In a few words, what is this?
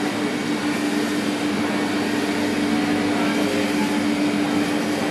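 engine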